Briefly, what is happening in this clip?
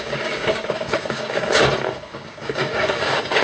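Cardboard mail packaging being pulled and torn open by hand: scratchy rubbing and scraping.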